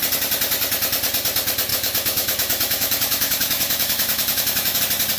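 The powered pump of a 20-ton shop press running with a rapid, steady mechanical chatter, about ten pulses a second, starting abruptly, as the press pushes a polyurethane leaf-spring bushing out.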